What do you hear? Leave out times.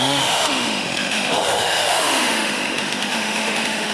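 A two-stroke STIHL chainsaw, fitted with a fairly new chain, bucking a log. It revs up and down.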